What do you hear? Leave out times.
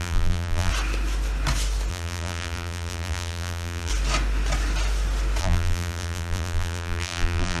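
Hands kneading soft marshmallow fondant with powdered sugar on a wooden board: faint, scattered rubs and soft pats.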